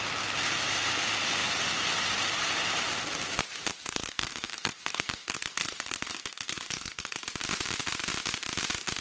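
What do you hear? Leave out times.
Phantom Fireworks Thunder Fest ground fountain burning.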